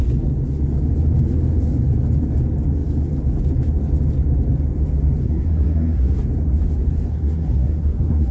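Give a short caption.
Car driving with a steady low rumble of engine and road noise.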